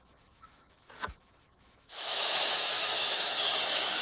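Handheld circular saw crosscutting a pressure-treated board to its measured length. A light click about a second in, then the saw starts suddenly about halfway through and cuts with a steady, loud, hissing noise and a faint high whine.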